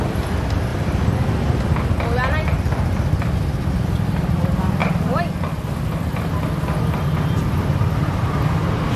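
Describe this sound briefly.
Busy street-market ambience: a steady low rumble of motorbike traffic under people talking nearby.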